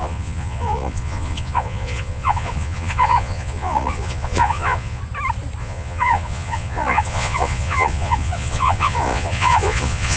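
Nursing puppies squeaking and whimpering in many short, high, wavering calls, over a steady low hum.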